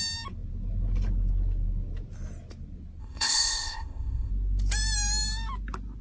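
A young kitten meowing three times in thin, high-pitched calls, the last one the longest, over a steady low rumble.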